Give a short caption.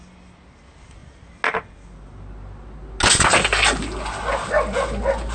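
A steel BB from an airsoft sniper rifle punctures a pressurised shaving-foam can.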